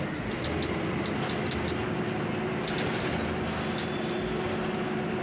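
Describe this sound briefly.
Engine and road noise heard from inside a moving vehicle: a steady engine hum with frequent rattles and clicks.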